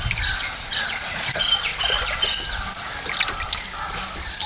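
Water trickling and dripping with small splashes as a fish is worked loose from a monofilament net in shallow water. A few short high chirps sound faintly here and there.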